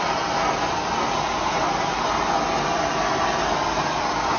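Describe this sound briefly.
Handheld blowtorch flame burning with a steady, even rushing noise.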